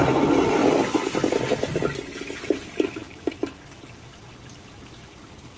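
A 2013 American Standard Glenwall toilet flushing: a sudden loud rush of water that fades over about two seconds, a few gurgles near the middle, then a low, quiet trickle. The flush fails to clear a washcloth wrapped in a grocery bag.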